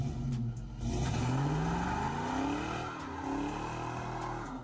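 Car engine running, then revved once about half a second in: the pitch climbs for about two seconds and falls back toward idle.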